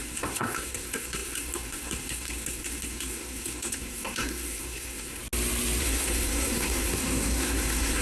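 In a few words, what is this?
frying eggs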